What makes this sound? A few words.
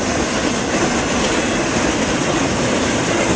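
freight train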